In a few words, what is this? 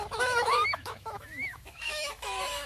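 chicken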